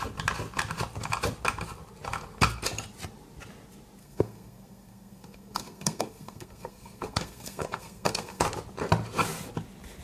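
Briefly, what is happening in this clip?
Precision screwdriver turning small screws in an aluminium instrument case: runs of quick small metal clicks and scrapes from the bit in the screw heads, with handling knocks against the case.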